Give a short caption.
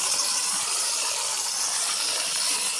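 Small plastic wind-up toy train.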